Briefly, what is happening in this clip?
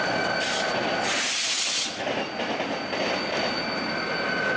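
Freight train rolling past, its wheels clicking over the rail joints and switches.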